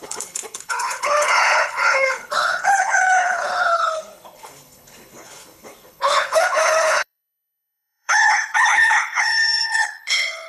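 Bangkok fighting rooster beating its wings in a quick run of claps, then crowing in one long call that falls in pitch, with a second shorter crow a few seconds later. After a short break comes a cleaner crow-like call, then a few ringing tones that fade out.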